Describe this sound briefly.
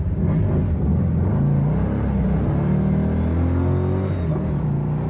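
Air-cooled VW flat-four, rebuilt to 1800cc, accelerating hard through the gears, heard from inside the car.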